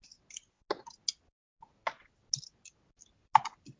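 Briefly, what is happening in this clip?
Scattered sharp clicks at irregular intervals, as of a computer keyboard and mouse being used at a desk.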